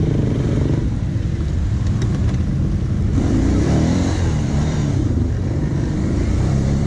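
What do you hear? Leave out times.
Kawasaki KVF 750 Brute Force quad's V-twin engine running while being ridden, revving up and down over and over, with several sharp rising revs.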